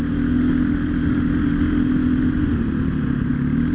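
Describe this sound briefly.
Off-road dirt bike engine running as the bike is ridden along a dirt trail.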